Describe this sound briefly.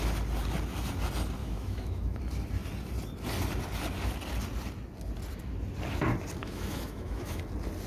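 Crumpled paper packing rustling and crinkling in a cardboard box as a hand unwraps a succulent cutting from it, with a few sharp clicks from handling.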